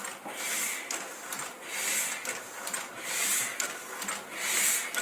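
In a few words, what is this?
printing press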